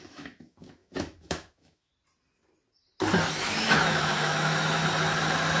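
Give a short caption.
A few light plastic clicks and knocks as the blender jug is handled on its base.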